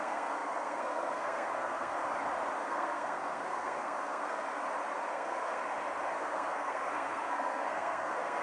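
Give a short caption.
Outdoor ambience.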